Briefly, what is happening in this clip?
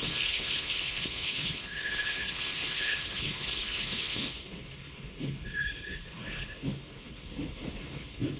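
Steam locomotive letting off steam.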